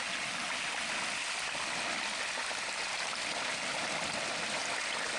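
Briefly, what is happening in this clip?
Hot oil bubbling and sizzling in an outdoor turkey fryer pot.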